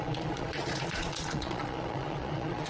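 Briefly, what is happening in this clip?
Light, irregular clicks and crinkles of hands handling a Pokémon booster pack's foil wrapper and cards.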